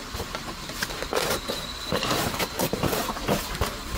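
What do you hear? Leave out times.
Rubber boots stamping and tamping loose soil around the base of a wooden post, making irregular soft thuds and scuffs.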